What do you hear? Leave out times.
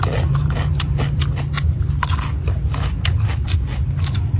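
Crisp snapping and leafy rustling of cucumber vines being handled as cucumbers are picked: a dozen or so sharp cracks at irregular intervals over a steady low rumble.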